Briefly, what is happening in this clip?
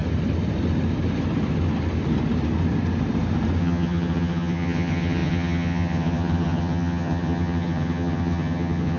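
Diesel engines of Yanmar rice combine harvesters running steadily at close range.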